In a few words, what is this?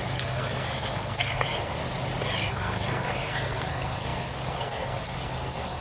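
insect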